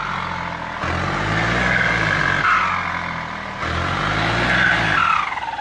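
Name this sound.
tractor engine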